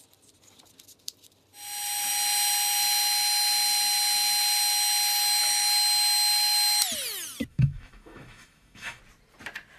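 Electric heat gun shrinking heat-shrink tubing over a wire connector: its fan motor runs with a steady whine for about five seconds, then is switched off and winds down in a falling pitch. A knock comes just after it stops, with light handling clicks before and after.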